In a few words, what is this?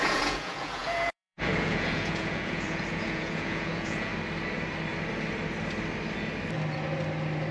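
tractor engine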